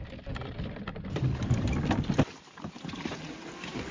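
Irregular knocks, rustles and low rumbling thumps from the camera being handled and bumped around a rigged fishing kayak, with wind on the microphone; the knocking eases about two and a half seconds in to a steadier rumble.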